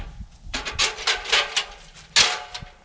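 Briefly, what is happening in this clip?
Scattered knocks and clicks from an aluminium ladder being climbed down.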